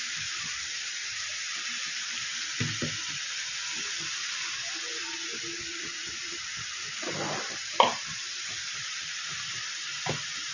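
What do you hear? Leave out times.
Tomato-and-spice masala frying in oil in a steel pan: a steady high sizzle, with a wooden spatula stirring and now and then knocking sharply against the pan, a few separate knocks.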